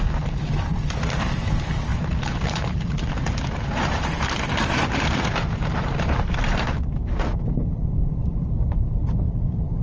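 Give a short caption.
Potting mix pouring out of a plastic bag into a planter.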